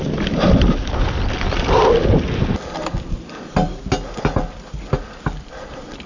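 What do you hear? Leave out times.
Mountain bike ridden over rough ground: wind and bumps buffet the camera microphone in surging waves.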